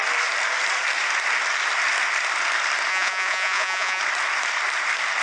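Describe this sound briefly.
Large audience applauding.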